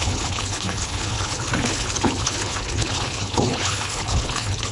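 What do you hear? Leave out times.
Thick chicken gravy simmering and bubbling on a low flame in a pan, with a wooden spatula stirring through it and a few light ticks against the pan.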